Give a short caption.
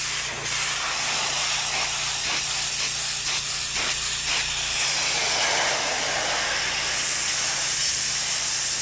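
Pressure washer spraying water: a steady hiss over a low, steady hum.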